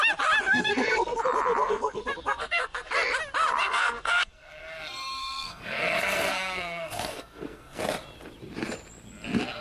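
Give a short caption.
Sheep bleating.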